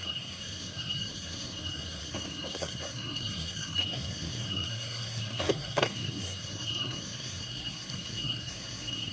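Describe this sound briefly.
Steady high-pitched insect trill, rapidly pulsing.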